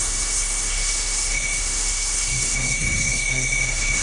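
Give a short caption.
Steam locomotive (Canadian National 89, a 2-6-0) with a loud, steady hiss.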